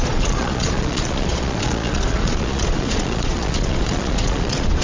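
Plastic ratchets of a K'nex buggy's ratchet-driven CVT clicking lightly as the buggy drives, about three or four clicks a second.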